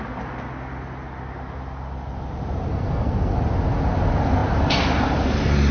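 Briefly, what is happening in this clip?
Motor-vehicle traffic.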